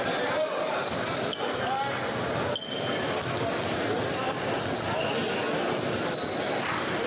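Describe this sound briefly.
Basketballs bouncing on a hardwood gym floor amid a steady hubbub of many indistinct voices, echoing in a large gym.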